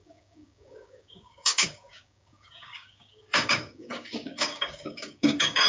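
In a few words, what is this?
spoon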